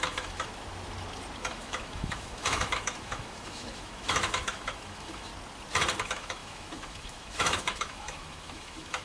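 Propeller of a large-scale model aircraft engine flicked over by hand about every second and a half. Each flick turns the engine over with a short burst of rapid clicking, but it does not fire: the engine is being turned over to draw fuel through before starting.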